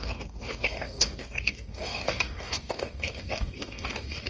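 Close-up chewing and biting of pan-fried pork potstickers, with many small irregular crunches from their crispy bottoms.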